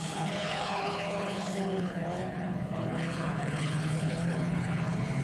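Several autocross race cars' engines running hard around a dirt track, their pitches rising and falling as they accelerate and lift, with voices mixed in.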